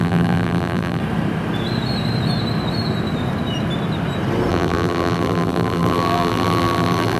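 Light street traffic: a few motorcycles and scooters passing along the road, over a steady hum of traffic noise.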